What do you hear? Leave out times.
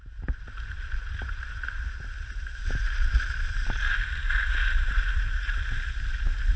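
Wind buffeting an action camera's microphone during a downhill ski run, with the steady hiss of skis sliding over snow and a few light clicks.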